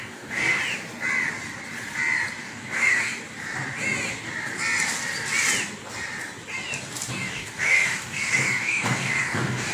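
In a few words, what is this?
crow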